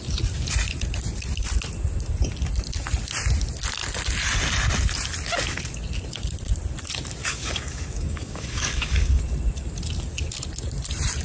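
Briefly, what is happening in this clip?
Capuchin monkey biting and tearing at a pine cone.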